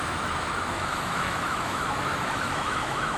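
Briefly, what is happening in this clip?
An emergency vehicle's siren warbling rapidly and continuously over the steady rumble of passing road traffic.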